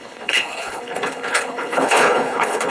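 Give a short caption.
Scattered light clicks and taps of a screwdriver and sheet-metal parts being handled while an electric stove is put back together.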